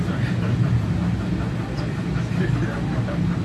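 Carriage of a steam-hauled heritage train running along the track: a steady rumble of wheels on rails, heard from inside the carriage.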